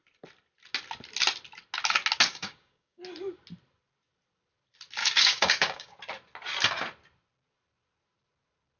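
A Littlest Pet Shop toy's clear plastic packaging crinkling and crackling as hands pull and pry at it, in three bursts of a second or two each, then stopping.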